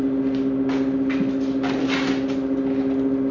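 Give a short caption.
A steady machine hum of a few constant tones, with frequent short clicks and light knocks over it.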